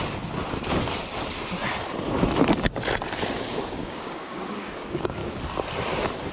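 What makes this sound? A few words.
skis on snow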